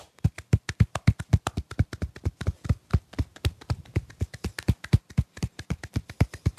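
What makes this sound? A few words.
head massage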